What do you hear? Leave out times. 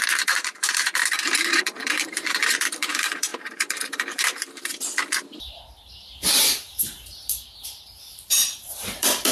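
Scattered clicks, taps and light metallic rattles of hands and tools working in a car's cowl panel.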